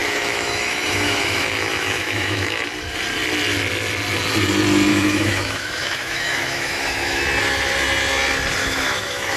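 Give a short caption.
Corded electric jigsaw cutting through a sheet of OSB board, its motor pitch wavering with the load as the blade works along the cut.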